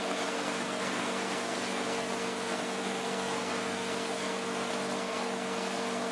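Korean bingsu snow-flake ice machine running, its chilled roller turning out ribbons of flavoured snow flakes: a steady mechanical hum with several fixed tones over an even hiss.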